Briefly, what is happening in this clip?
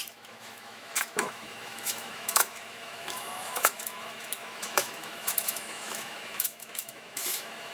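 Metal kitchen tongs clacking and aluminium foil crinkling as chicken pieces are laid one by one on a foil-lined baking sheet.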